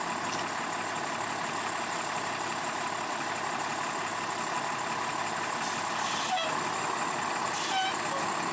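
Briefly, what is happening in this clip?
Steady rumble of idling fire apparatus mixed with the burning of a fully involved box truck.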